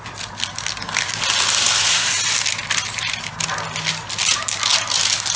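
Baking parchment paper rustling and crinkling as it is slid out from under a baguette, a run of irregular crackles lasting several seconds.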